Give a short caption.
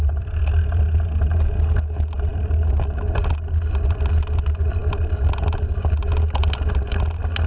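Mountain bike ridden over a dirt singletrack, heard from a handlebar-mounted action camera: a steady low wind rumble with frequent small rattles and knocks from the bike and mount jolting over bumps in the trail.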